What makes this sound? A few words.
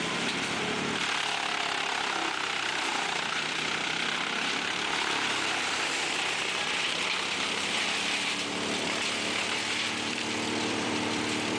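wood chipper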